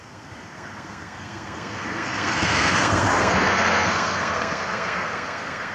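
A motor vehicle passing by, its rushing noise swelling to a peak about three seconds in and then fading away.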